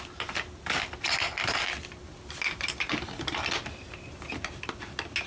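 Small plastic hand pump clicking and rubbing on the valve of a vacuum storage bag as it is fitted and worked, with crinkling of the bag's plastic. The sounds come in short, irregular bursts.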